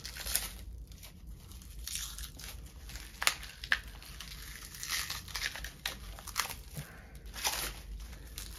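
Plastic wrap, like pallet stretch film, being picked at and peeled off a wooden leather strop: irregular crinkling and tearing rustles, with a couple of sharp clicks in the middle.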